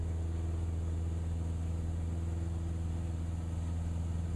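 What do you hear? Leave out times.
Cessna 172's piston engine and propeller droning steadily in the cabin, an even low hum that holds one pitch throughout.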